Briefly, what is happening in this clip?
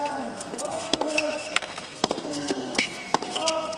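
Tennis rally on a hard court: a steady run of racquet strikes and ball bounces.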